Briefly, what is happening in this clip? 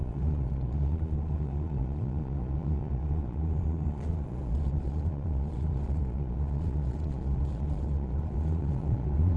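Highway coach heard from inside its cabin: engine and road noise as the bus drives through town.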